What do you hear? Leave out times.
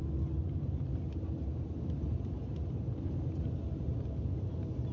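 Cabin noise of a jet airliner rolling on the ground after landing: a steady low rumble from the engines and the wheels on the runway, with a faint steady hum over it.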